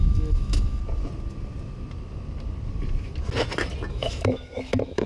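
Low wind rumble on an outdoor action-camera microphone, then, about three and a half seconds in, a run of sharp clicks and knocks with the loudest one about a second later: handling noise as the camera is moved under the car.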